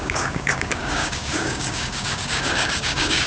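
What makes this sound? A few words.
sponge rubbing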